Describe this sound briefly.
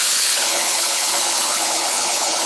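Gekon Mikro belt grinder running with a steady motor hum as a metal workpiece is ground against the open, unsupported stretch of its abrasive belt.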